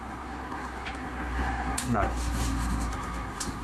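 A man says one drawn-out "no" about two seconds in. Before it there is a pause with only a low, steady rumble and faint room noise, and the rumble runs on under the word.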